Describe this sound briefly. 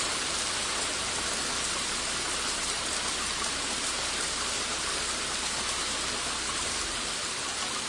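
Steady hiss of splashing, falling water.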